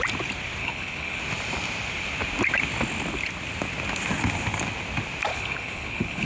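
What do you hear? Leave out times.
Small lake waves lapping against the hull of a small boat.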